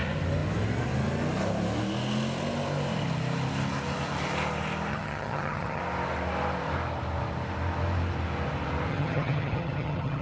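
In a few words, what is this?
car engine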